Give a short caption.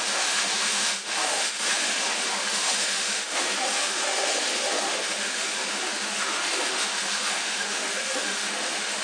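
Water spraying from a car-wash hose, a steady rushing hiss with a steady hum underneath.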